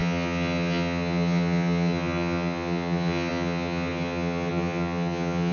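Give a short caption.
Steady machinery drone inside a container ship's steel cargo hold: a constant low hum under even noise.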